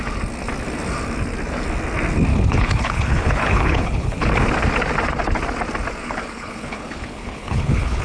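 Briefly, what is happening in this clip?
Mountain bike rolling fast down a gravel and dirt trail: tyres crunching over loose stones, with rushing wind noise on the microphone that swells and eases with speed.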